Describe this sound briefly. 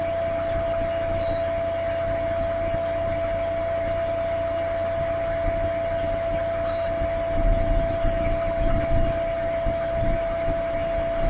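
Steady high-pitched electrical whine with a lower hum over background hiss.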